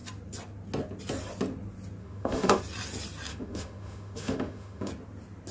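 Silicone spatula scraping and stirring flour around a metal pan, irregular scrapes and light knocks against the pan, the loudest about two and a half seconds in. The flour is being roasted in ghee.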